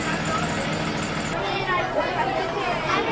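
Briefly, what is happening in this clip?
A school bus engine idling with a steady low hum under a few voices.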